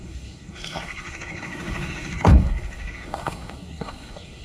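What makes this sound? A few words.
car door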